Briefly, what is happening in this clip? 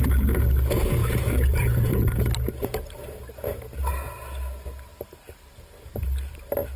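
Underwater audio through a camera housing: a low rumble of water moving against the housing.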